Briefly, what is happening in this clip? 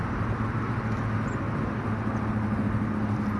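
Steady rush of distant freeway traffic.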